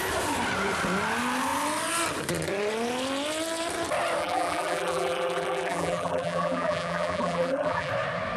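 Drift cars' engines revving hard, the pitch repeatedly dropping and climbing as the throttle is worked, over a steady hiss of sliding, smoking tyres.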